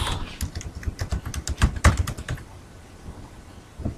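Computer keyboard typing: a quick run of keystrokes that stops a little past halfway.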